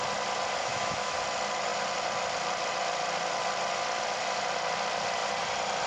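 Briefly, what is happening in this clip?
Nissan QR25 2.5-litre four-cylinder petrol engine idling steadily.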